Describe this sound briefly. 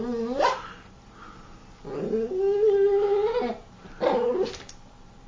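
Dog barking and grumbling at a cat in drawn-out, pitched calls.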